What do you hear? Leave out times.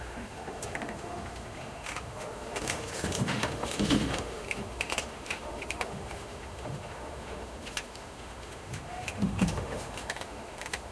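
Several cats eating dry kibble off plates: many quick, irregular small crunches and clicks.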